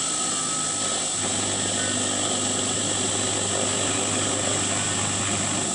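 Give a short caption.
CNC2418 desktop router milling a circular hole in a plastic case with a 0.8 mm two-flute end mill, set to spindle S300 and feed F150 and cutting 0.3 mm deeper on each pass.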